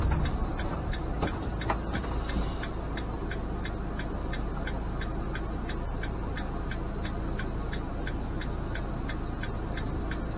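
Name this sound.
turn signal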